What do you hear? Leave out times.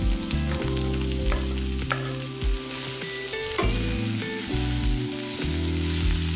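Sliced onion sizzling as it fries in hot olive oil in a frying pan, stirred with a wooden spatula that clicks and scrapes against the pan now and then.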